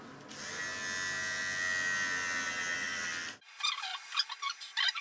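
Electric hair clippers switched on and buzzing steadily for about three and a half seconds, then cutting off abruptly. Irregular clicks and rustling follow.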